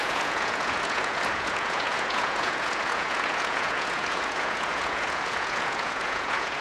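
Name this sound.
crowd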